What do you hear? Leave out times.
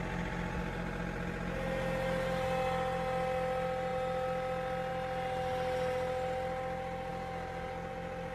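Tractor engine running steadily as it tows a round hay bale on a rope, with a steady high whine over the engine note.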